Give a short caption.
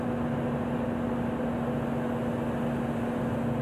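Scania 164L 580's V8 diesel engine running steadily, heard from inside the cab.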